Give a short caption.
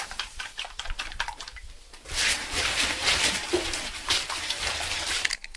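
Water splashing and dripping as a wet cloth is wrung out over a clay tandoor.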